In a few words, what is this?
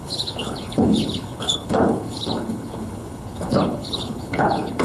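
turnbuckle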